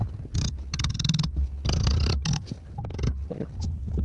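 Gloved hands rubbing and handling a freshly welded steel bracket: irregular scraping and rustling bursts over a steady low rumble.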